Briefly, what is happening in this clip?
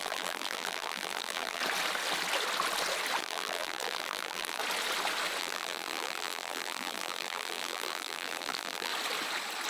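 Small shallow rocky stream running over stones and a little cascade.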